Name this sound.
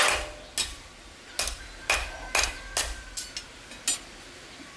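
hammer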